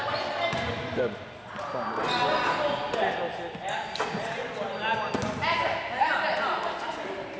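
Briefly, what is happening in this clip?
Basketballs bouncing on a hardwood gym floor, a scattering of sharp thuds, among the overlapping chatter of boys' voices, echoing in a large gym.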